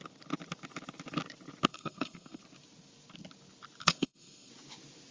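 Hand screwdriver turning small screws into a plastic hub: an irregular run of clicks and scrapes from the bit working in the screw heads, with two louder clicks about four seconds in. The sound then stops abruptly, leaving faint room hiss.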